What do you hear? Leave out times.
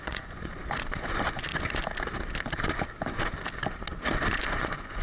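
Mountain bike descending a rough dirt and gravel trail: tyres running over the loose surface while the bike clatters and rattles irregularly over bumps.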